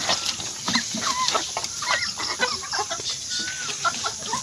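A flock of chickens clucking and calling in many short, bending chirps as they crowd a feed trough to eat, with scattered sharp clicks.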